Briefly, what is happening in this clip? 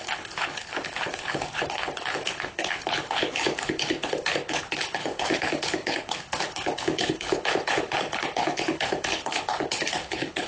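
Metal spoon beating egg yolks and sugar in a plastic bowl.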